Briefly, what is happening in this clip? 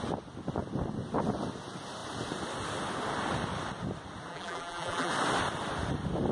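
Surf breaking and washing over rocks at the shore, with strong wind buffeting the microphone in irregular gusts.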